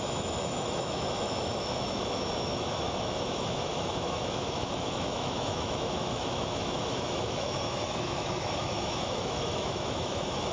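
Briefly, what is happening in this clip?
Small turbojet engine starting on hawthorn tincture, a medicinal alcohol, with no kerosene.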